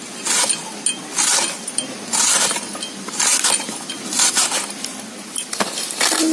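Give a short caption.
A potato being peeled by scraping it against a curved iron hand blade.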